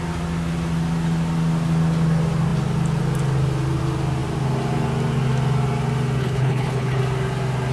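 A steady low mechanical hum that drops a little in pitch about two and a half seconds in.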